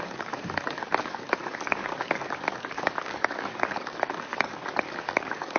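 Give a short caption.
Audience applauding: a steady patter of hand claps, with single nearby claps standing out sharply over the general clapping.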